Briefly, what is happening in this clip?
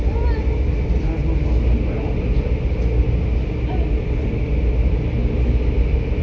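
Automatic tunnel car wash running: a steady deep rumble of the machinery with the hiss of water spray and cloth brushes working over a car, heard through the glass of a viewing window.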